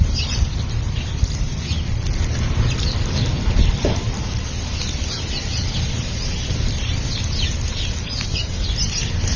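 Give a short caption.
A feeding flock of small birds, mostly red-cowled cardinals with saffron finches and ground doves, giving many short scattered chirps.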